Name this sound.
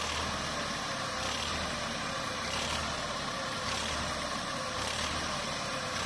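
tractor engine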